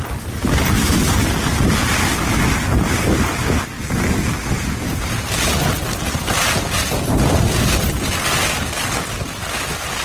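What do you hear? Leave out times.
Storm wind gusting against a Hilleberg Nammatj 2 tunnel tent, the nylon fly shaking and snapping, with heavy wind rumble on the microphone. The gusts come in surges.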